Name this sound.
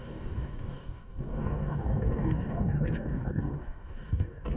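scuba bubbles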